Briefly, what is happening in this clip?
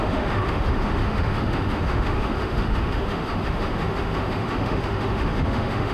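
Steady low rumbling background noise, unchanging throughout, with no distinct events.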